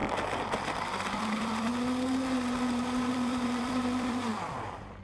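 Countertop blender running, blending milk, frozen pineapple, kiwi and baby spinach into a thick smoothie. It starts suddenly, its motor pitch climbs slightly after about a second and holds steady, then winds down and stops near the end.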